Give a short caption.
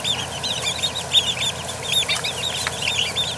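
A flock of young Silver Grey Dorking chicks, with a buff Cochin and a light Brahma among them, peeping continuously.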